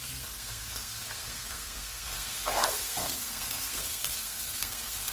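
Chopped onion sizzling steadily in hot oil in a nonstick pan, frying toward golden. About two and a half seconds in, two short scrapes of a stir.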